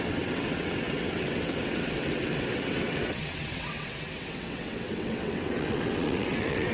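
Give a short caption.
Hawker Siddeley Nimrod's Rolls-Royce Spey turbofan engines running on the ground, their high whine climbing steadily in pitch as an engine spools up, over a steady rush of jet noise.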